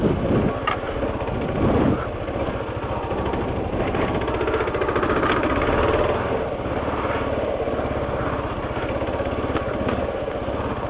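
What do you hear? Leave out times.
Kawasaki KLR650 dual-sport motorcycle's single-cylinder engine running while ridden over a rough dirt trail, with frequent knocks and rattles from the bike over the ground.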